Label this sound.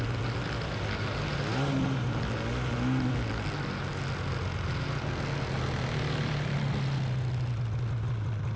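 snowmobile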